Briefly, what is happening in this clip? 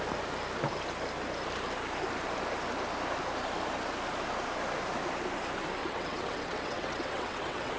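Stream water running steadily over rocks, a constant rushing hiss.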